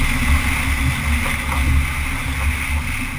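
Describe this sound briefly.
Wind buffeting the microphone in a low, gusty rumble over rushing water, as a sailing yacht drives through rough seas.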